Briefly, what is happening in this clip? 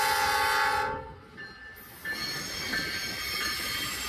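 Budd RDC rail diesel car's roof-mounted multi-chime horn sounding for a grade crossing.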